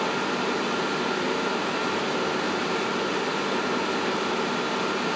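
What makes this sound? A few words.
exhaust fan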